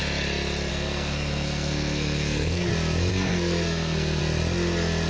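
Bajaj Pulsar motorcycle's single-cylinder engine idling steadily. It picks up speed briefly twice, a little after halfway, then settles back to idle.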